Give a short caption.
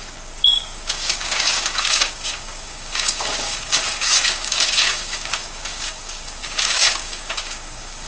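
Paper letters and cards being handled and leafed through.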